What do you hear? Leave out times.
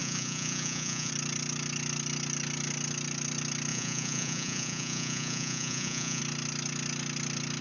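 Motorboat engine running steadily at cruising speed, a constant hum that holds the same pitch throughout, with water rushing along the hull.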